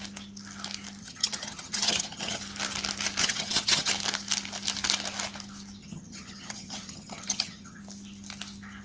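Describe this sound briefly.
Plastic bubble wrap and paper crinkling and rustling as they are handled.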